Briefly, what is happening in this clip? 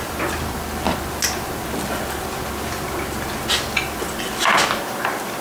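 Scattered light taps and clicks, irregularly spaced, as egg-and-cheese patties are lifted off a wire cooling rack and set onto hamburger bun halves on a countertop, over faint room tone.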